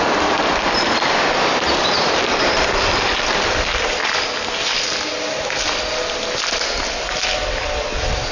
Cerezales del Condado, León, España - Miguel González: Paseo sonoro por el Auditorio de la Fundación Cerezales
Miguel González: Paseo sonoro por el edificio en construcción del Auditorio de la Fundación Cerezales